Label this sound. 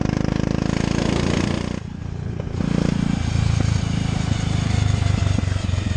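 go-kart engine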